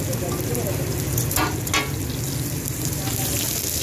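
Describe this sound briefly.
Parathas frying in oil on a large flat iron griddle, a steady sizzle.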